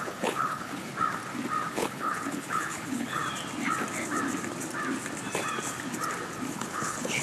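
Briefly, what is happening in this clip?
A bird calling over and over in the background.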